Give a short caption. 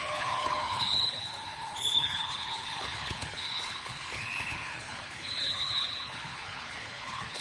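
Indoor volleyball play: the ball being served and struck, with players' and spectators' voices calling out.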